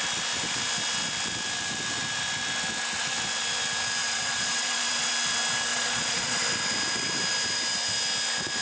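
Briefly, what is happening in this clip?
Hurricane 550 radio-controlled model helicopter hovering: a steady high-pitched whine of the motor and drive over the rush of the spinning rotor blades.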